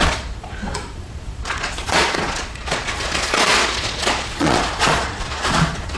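Cellophane wrapping and plastic trays of marshmallow Peeps packs being torn open and crinkled by hand, in a string of short crackling bursts, the sharpest about one and a half seconds in.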